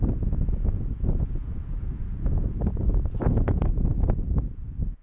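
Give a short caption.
Strong wind buffeting the camera's microphone.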